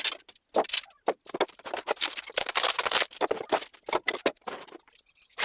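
Bar clamps being loosened and lifted off a glued-up wooden cutting board, giving a run of short scrapes and knocks. Near the end an electric hand planer switches on and runs loud and steady, the loudest sound here.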